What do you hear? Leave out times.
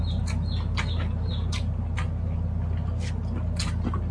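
Close-miked eating of saucy spicy chicken feet.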